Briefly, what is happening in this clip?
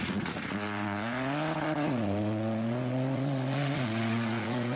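Rally car engines accelerating hard on a closed stage, the pitch climbing through quick gear changes. There are two passes.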